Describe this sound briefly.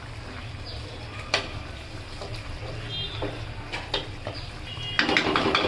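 Vegetable curry simmering in a nonstick wok and being stirred with a wooden spatula: scattered knocks of the spatula against the pan.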